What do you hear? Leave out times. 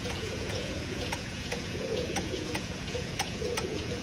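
Antique wooden-plate cuckoo clock, about 170 years old, ticking steadily.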